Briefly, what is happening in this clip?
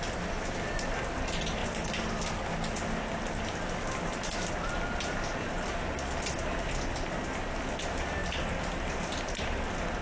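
Steady rain falling, with frequent sharp ticks of drops striking close by.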